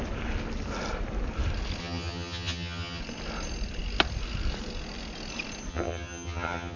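Mountain bike rolling over a dirt trail: wind buffeting the camera's microphone and tyre and frame rumble, with a few sharp clicks and knocks from the bike over the bumps.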